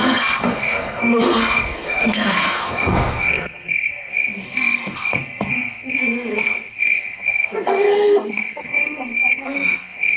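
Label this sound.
cricket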